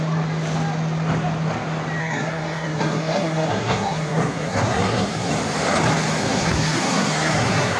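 Churning river water rushing and splashing in the wake of a passing motorboat, with the boat's engine humming steadily and people chattering along the bank.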